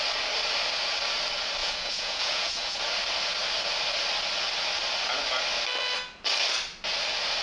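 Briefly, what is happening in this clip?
A steady static hiss.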